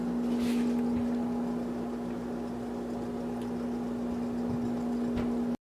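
A steady low hum, like a running appliance, with a few faint knocks and rustles. It cuts off abruptly near the end into dead silence.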